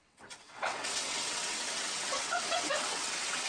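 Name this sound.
shower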